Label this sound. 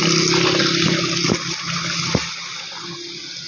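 water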